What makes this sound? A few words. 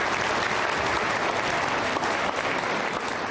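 applause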